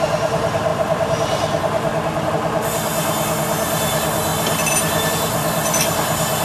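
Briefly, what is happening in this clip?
Band sawmill running with a steady mechanical hum and an even pulsing.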